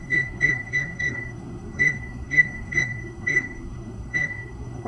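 Oven touch-control panel beeping once per key press as the bake temperature of 300 °F is keyed in to preheat. About eleven short, high beeps: five in quick succession, then six more spaced out unevenly.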